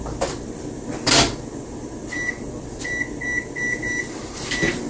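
Microwave oven door shut with a knock about a second in, then the keypad beeping as the cooking time is entered: a single beep, a quick run of about four beeps, and one more near the end.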